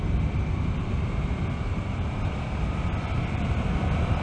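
Steady wind rush on the microphone of an action camera riding on a moving motorcycle, with the Hyosung GT650R's V-twin engine running underneath.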